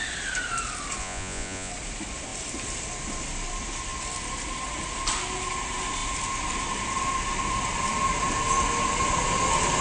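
Tobu 60000 series electric train pulling away from the platform. A short falling tone comes at the start, then a steady high whine from the traction equipment, with rising tones joining and the sound growing louder as the train picks up speed.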